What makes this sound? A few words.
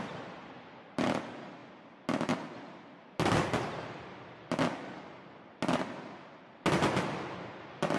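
firework shell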